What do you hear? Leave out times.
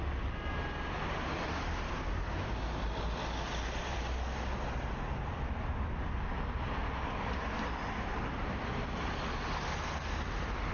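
Road traffic.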